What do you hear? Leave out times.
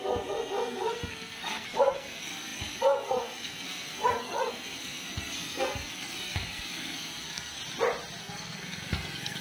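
A dog barking on and off, in single barks and two quick runs of barks, over the steady hiss of a pressure washer spraying water.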